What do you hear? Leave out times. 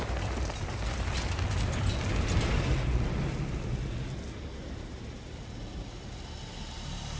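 Drilling mud blasting up out of the well and raining down hard onto the rig deck: a rushing, spattering downpour over a deep rumble.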